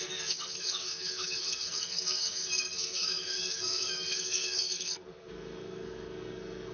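Pneumatic die grinder grinding out a hole in the Jeep's steel cage bar, a loud high-pitched grind that stops about four and a half seconds in. A steadier, quieter machine hum follows.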